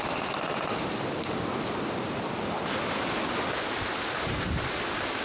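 A rapid full-auto burst from an airsoft electric gun, about a dozen shots a second, stopping about a second in. Then a steady outdoor hiss, with one dull thump near the end.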